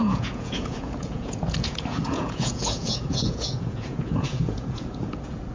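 Month-old Shiba Inu puppies making short high-pitched squeaks, a quick run of about five about two and a half seconds in, among light clicks and taps of paws on the floor.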